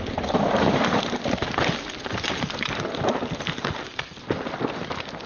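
Mountain bike descending a steep, rocky dirt trail: tyres crunching and sliding over loose dirt and stones, with a steady rush of gravel noise broken by many sharp clicks and knocks from the bike over rocks.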